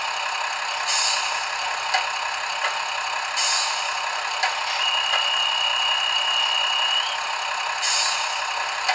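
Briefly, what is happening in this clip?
Model railbus sound: a diesel engine idling steadily, with a few short hisses.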